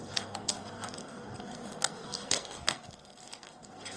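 Clear plastic shrink-wrap crinkling as it is peeled off a watch box, with about half a dozen sharp crackles spread through.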